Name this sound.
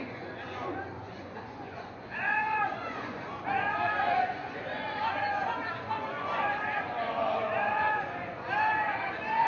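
shouting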